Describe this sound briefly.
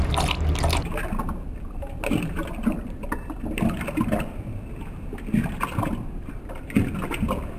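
German Shorthaired Pointer lapping water from a stainless steel bowl, with rapid, sharp splashy laps.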